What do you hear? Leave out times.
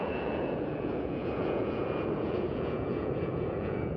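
Airbus A319 twin-jet airliner climbing out just after takeoff: its engines give a loud, steady jet roar with whining tones that slowly fall in pitch.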